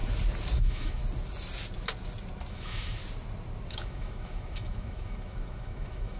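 SsangYong XLV heard from inside the cabin, driving slowly over a rough gravel track: a steady low rumble of the drivetrain and tyres, with a heavy thump about half a second in and a few sharp clicks.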